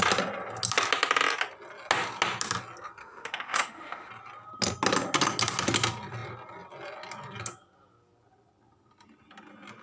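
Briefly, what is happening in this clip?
Several marbles rolling around a plywood spiral marble-run track, clattering against its walls and each other in bursts.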